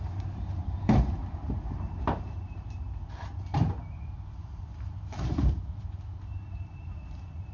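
A few sharp knocks: a loud one a little under a second in, then three softer ones spread over the next few seconds, over a low steady rumble.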